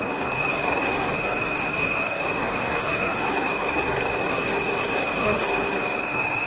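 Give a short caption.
Night ambience of crickets: one continuous, unbroken high trill over a soft steady hiss.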